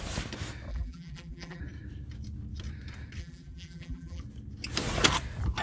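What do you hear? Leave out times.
Metal linkage parts on a John Deere 3038e's three-point hitch clinking and rattling as the control rod is worked by hand.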